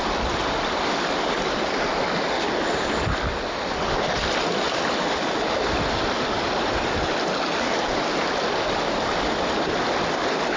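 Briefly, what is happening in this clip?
Steady flowing water of a river rapid on the Yoshino River.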